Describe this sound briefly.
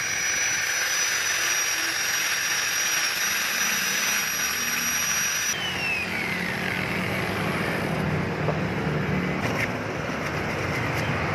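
Angle grinder fitted with a rubber sanding pad, sanding a knife handle.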